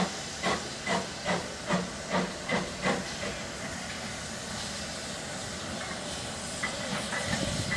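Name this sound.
steam locomotive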